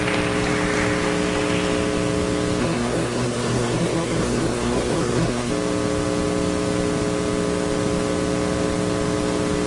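Steady electrical mains hum of several low tones. A faint hiss fades out about one and a half seconds in.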